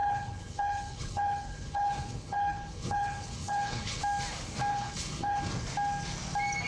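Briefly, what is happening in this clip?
Steam locomotive hauling a heavy loaded train.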